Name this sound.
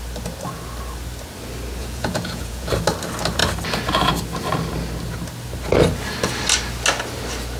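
RC car parts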